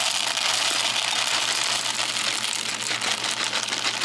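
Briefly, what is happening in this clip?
Hard wax beads poured from a bag into a wax warmer's metal pot: a dense, steady rattle of many small beads hitting the pot and each other.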